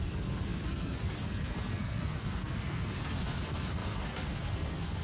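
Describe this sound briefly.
Mudflow of water, mud, logs and boulders rushing down a river channel: a loud, steady rushing noise with a heavy low rumble.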